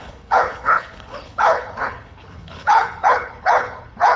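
A shepherd dog on a leash barking hard in a series of about nine sharp barks, roughly two a second, with a short pause midway. This is guard barking at a man acting as a threatening stranger in protection training.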